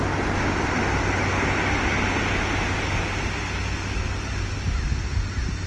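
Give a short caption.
Outdoor wind and surf noise, with wind rushing over the microphone and a steady low hum underneath.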